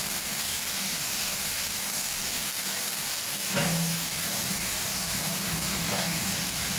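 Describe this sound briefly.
Automatic rollover car wash spraying water and foam over a car: a steady hiss of spray over a low machine hum.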